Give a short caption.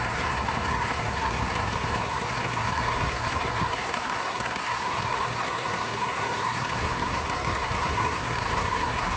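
1989 Dodge Ram's 12-valve Cummins 5.9 L inline-six turbo diesel idling steadily under an open hood, still warming up from a cold start, with a steady high whine over the engine note.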